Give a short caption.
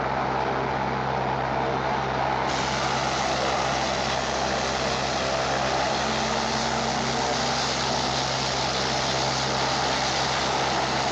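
Agusta A109 K2 rescue helicopter running on the ground: its twin turboshaft engines and turning rotor make a loud, steady whine and rush that holds an even level.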